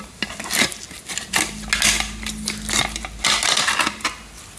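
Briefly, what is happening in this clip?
Store-bought slime being peeled out of plastic containers and pulled and squeezed by hand, making irregular sticky clicks and snaps, over a faint steady low hum.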